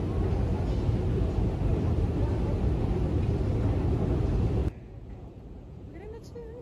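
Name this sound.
escalator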